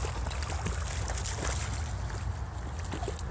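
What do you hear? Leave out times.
Shallow creek water trickling over rocks, with scattered small ticks and splashes, over a steady low rumble.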